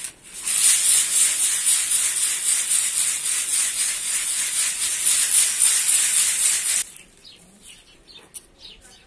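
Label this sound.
grain sieve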